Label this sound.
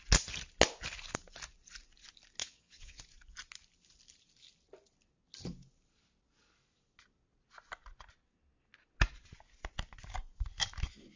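slime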